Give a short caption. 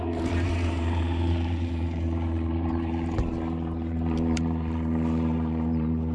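Boat motor running at a steady speed, a low even hum that holds one pitch throughout, with a couple of faint clicks.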